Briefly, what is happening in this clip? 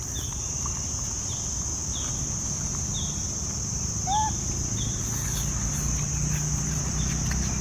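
Forest ambience: insects droning steadily at a high pitch while a bird chirps short notes over and over.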